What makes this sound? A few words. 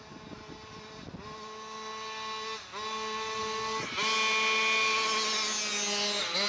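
scooter engine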